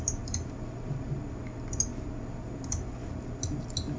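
A dozen or so faint, irregularly spaced clicks of a computer mouse being worked, over a steady low hum.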